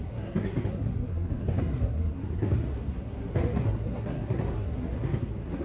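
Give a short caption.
Double-stack intermodal train of container well cars rolling past: a steady rumble of steel wheels on rail, with clicks and clacks repeating throughout as the wheels cross rail joints.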